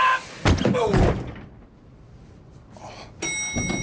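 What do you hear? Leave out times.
A man yelling as he slides across a slippery floor.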